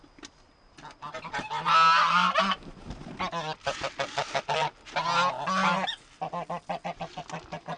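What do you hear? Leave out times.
White domestic geese honking repeatedly while being fed, in loud bouts of calls separated by quieter gaps.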